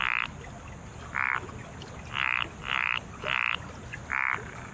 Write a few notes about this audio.
Frogs in rice paddies and irrigation water running in a ditch in Hayashi, Ritto City, Shiga Prefecture Japan. Recorded at about 02:00 on July 16, 2013 with an Audio-Technica BP 4025 microphone and an Olympus LS100 recorder. We can hear low frequency rumble from the Meishin Expressway and Japan Route #1. WLD 2013